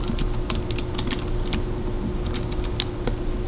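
Computer keyboard being typed on: a run of light, irregularly spaced key clicks.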